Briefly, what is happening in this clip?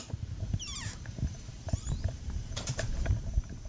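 Camera handling noise, clattering knocks and footsteps as someone hurries outdoors with the camera.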